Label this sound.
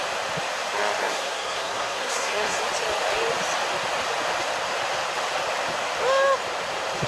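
ocean surf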